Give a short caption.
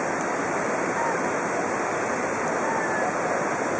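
Steady rushing wind noise on the microphone.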